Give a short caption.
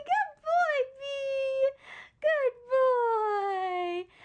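A small dog whining: a run of high-pitched whines.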